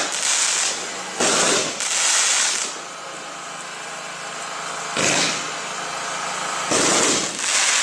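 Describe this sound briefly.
Ardi Showbox Fascination pre-fused firework cake firing in a rapid run of shots.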